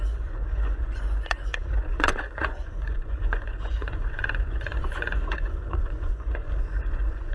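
Bike rolling fast over a muddy forest trail while towed by a dog: steady wind rumble on the handlebar camera's microphone and tyre noise, with a few sharp rattles from the bike about one and a half seconds in.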